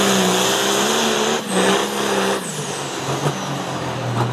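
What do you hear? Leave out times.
Pro stock pulling tractor's turbocharged diesel engine at full throttle as it pulls the sled.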